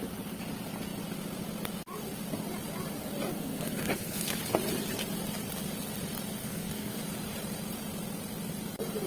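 Chopped onions sizzling steadily in hot oil in a clay pot. A wooden spatula stirs them and scrapes against the pot in a cluster of short scrapes and clicks about halfway through.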